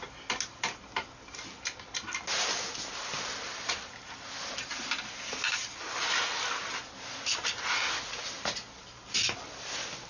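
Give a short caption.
Irregular clicks, taps and scrapes of hands and a screwdriver working on the sheet-metal case of a CCTV DVR while handling its lid and hard drive.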